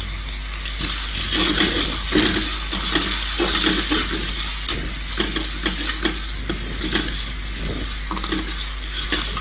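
A perforated metal ladle stirring and scraping onions, green chillies and mint frying in oil in an aluminium kadai, with irregular clicks of metal on the pan over a soft sizzle. The stirring starts about a second in.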